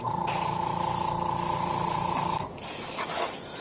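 Airbrush spraying metallic purple paint onto a fishing lure: a click, then a steady hissing hum with a held tone for about two and a half seconds that stops sharply.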